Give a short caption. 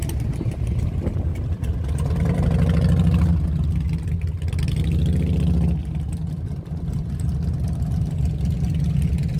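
Several big cruiser and touring motorcycles running loudly, idling and revving as bikes ride past.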